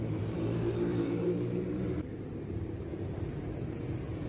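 A motor vehicle's engine running close by with a steady hum, its level dropping suddenly a little over two seconds in.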